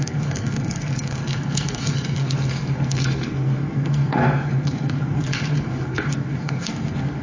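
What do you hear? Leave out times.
A knife blade cutting and scraping through scored bars of soap.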